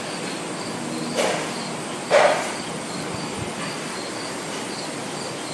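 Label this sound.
insect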